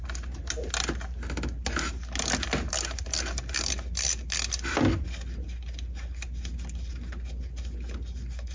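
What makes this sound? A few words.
ratchet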